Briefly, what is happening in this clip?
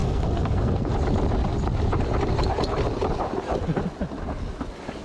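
Wind buffeting the action camera's microphone while an e-mountain bike rolls fast down a dirt trail, with tyre noise and many short rattles and knocks from the bike over bumps.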